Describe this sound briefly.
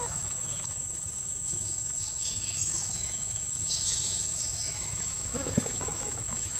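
Steady high-pitched insect trilling in the forest.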